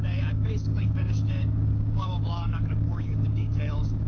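Steady low drone of a vehicle's engine and road noise, heard from inside the cabin while driving.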